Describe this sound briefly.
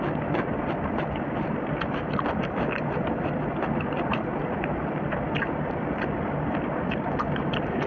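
Close-miked eating by hand: chewing and many short wet mouth clicks, with fingers squishing rice and curry on a steel plate, over a steady hiss.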